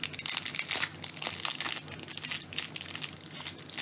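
Clear plastic pen sleeve crinkling and crackling in the hands as a fountain pen is worked out of it, with the sharpest crackle about a second in.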